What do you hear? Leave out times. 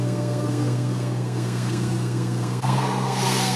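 Engine of a wooden motor cruiser running steadily under way through choppy sea, with water rushing along the hull.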